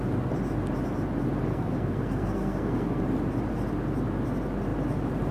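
Marker pen writing on a whiteboard in short strokes, faint over a steady background hiss and low hum.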